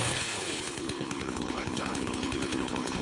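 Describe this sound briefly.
45cc two-stroke petrol chainsaw catching on a pull of the starter cord and running at a fast idle.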